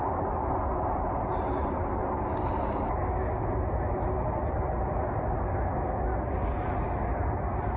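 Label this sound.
outdoor ambience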